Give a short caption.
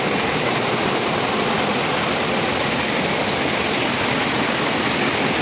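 Water of a small forest waterfall rushing and splashing steadily as it slides over rock slabs and drops between boulders, heard up close.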